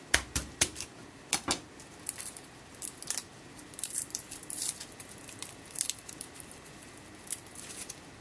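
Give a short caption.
Handling a garlic clove at the kitchen counter: a few separate sharp clicks and knocks.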